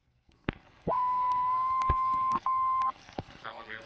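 A film-leader test-tone beep: one steady pitch held for about two seconds, broken once by a short gap, over faint evenly spaced clicks like old film crackle.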